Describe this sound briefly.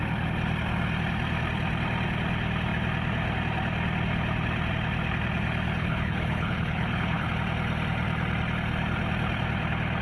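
Farm tractor's diesel engine idling steadily, briefly a little louder late on.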